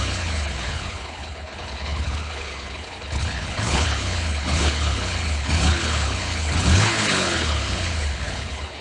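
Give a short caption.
Honda NC700X's 670 cc parallel-twin engine heard through its stock exhaust muffler. It idles steadily.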